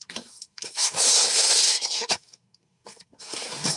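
Packing tape on a cardboard shipping case being split open, a long loud scratchy rip for about a second and a half, followed by cardboard flaps scraping and rustling as the case is opened.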